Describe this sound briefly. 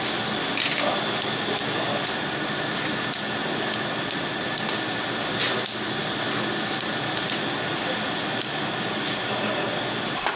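Oak firewood cracking and knocking.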